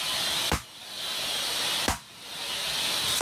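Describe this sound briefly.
Latex balloons popping one after another as a shop vac nozzle sucks them in: six sharp pops, one of them weaker, over the hiss of the vacuum's suction, which grows louder before each pop and drops away right after it.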